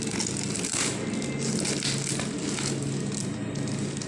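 Plastic parcel wrapping crinkling as it is handled and pulled open, with sharp crackles, the loudest about one second and two seconds in.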